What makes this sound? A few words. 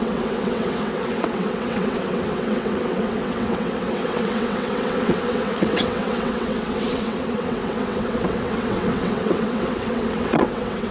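honeybees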